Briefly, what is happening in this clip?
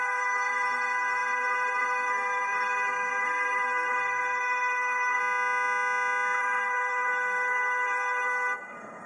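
Car horn sounded by a dog leaning on the steering wheel.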